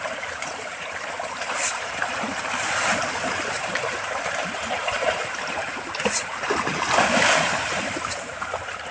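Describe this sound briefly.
A shoal of fish splashing and churning the surface of a pond in a steady, continuous patter of water, with a few louder splashes.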